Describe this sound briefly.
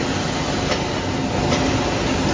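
Extrusion blow moulding machine running.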